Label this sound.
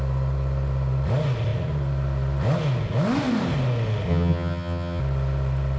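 motorcycle engine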